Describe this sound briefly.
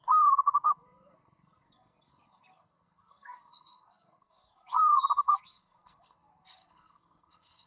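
Zebra dove (perkutut) cooing.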